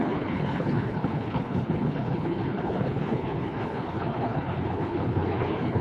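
Intercity coach's diesel engine running as the bus pulls slowly toward the microphone, a steady low rumble whose engine note grows stronger near the end as it comes closer.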